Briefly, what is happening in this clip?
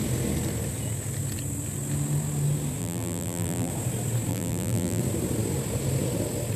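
A steady engine drone with a low hum whose pitch shifts slightly.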